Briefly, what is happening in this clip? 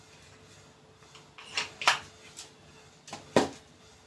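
A Cold Steel fixed-blade neck knife slid into its hard plastic sheath and set down on a tabletop.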